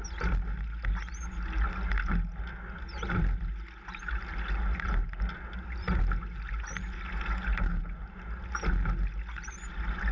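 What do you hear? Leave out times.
A single racing scull under way.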